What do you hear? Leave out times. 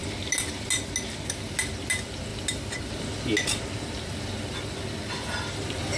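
A spoon tapping and scraping sharply on a ceramic plate, about a dozen quick clinks, as the tomato and green chilli paste is knocked off into the pot.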